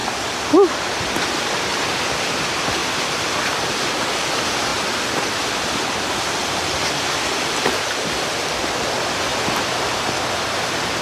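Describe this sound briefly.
Steady rushing of a mountain stream beside the trail, a constant hiss of water.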